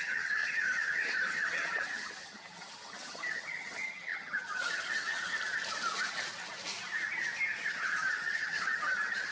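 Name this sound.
bird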